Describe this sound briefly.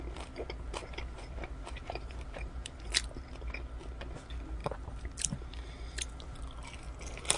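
Close-miked biting and chewing of a crispy chicken wing dipped in ranch.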